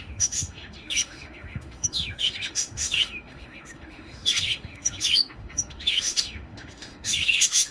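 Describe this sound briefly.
Budgerigars chirping in short, high, rapid chirps.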